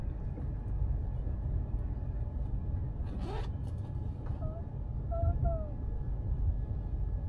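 Steady low rumble of a high-speed train's passenger cabin while the train runs at speed. A few short pitched sounds come about halfway through.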